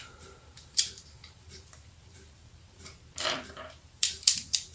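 Plastic LEGO bricks and plates clicking as they are pressed together by hand: a sharp click about a second in, a brief scraping rustle past the three-second mark, then a quick run of clicks near the end.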